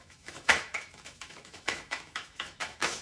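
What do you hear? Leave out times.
A tarot deck shuffled in the hands, the cards flicking and slapping together in rapid runs of clicks, in three bouts with short pauses between.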